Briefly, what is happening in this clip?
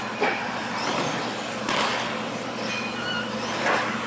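Radio-controlled monster trucks driving on a concrete floor: steady motor and tyre noise, broken by several sharp clatters as the trucks bang down on the floor and ramps.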